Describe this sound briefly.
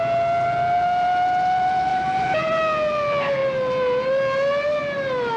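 Police car siren winding up and holding a steady tone.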